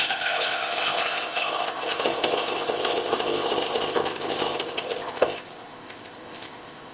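Water poured from a stainless-steel electric kettle into a stainless-steel saucepan: a steady splashing pour for about six seconds that ends with a small clunk. A faint steady hiss follows.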